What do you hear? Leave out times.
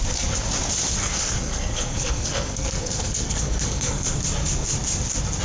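Scattered light clicks and scuffs of dogs moving and playing on a concrete patio.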